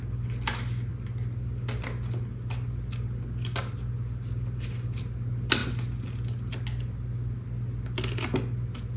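Scattered light clicks, snips and scrapes of hands and small tools working at a scale-modelling bench while decals are prepared, over a steady low hum.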